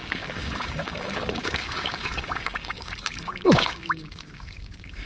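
Mud and shallow water splashing and sloshing as a fish thrashes in a puddle and a man grabs at it bare-handed. About three and a half seconds in there is one loud, brief sound that falls sharply in pitch.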